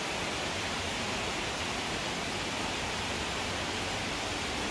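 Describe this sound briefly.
Steady rushing of water: a shallow stream running across a floor and pouring over a small cascade.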